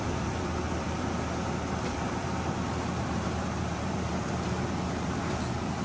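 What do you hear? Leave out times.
Laminar flow hood blower running steadily, a constant airy rush with a low hum, with a few faint clicks.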